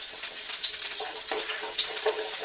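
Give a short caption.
Chopped garlic sizzling in hot oil in a nonstick frying pan, stirred with a wooden spatula that scrapes and taps against the pan at irregular moments.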